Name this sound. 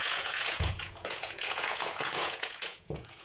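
plastic packaging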